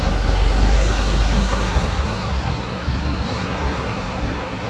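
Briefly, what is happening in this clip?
City street traffic, with cars driving past over a low rumble.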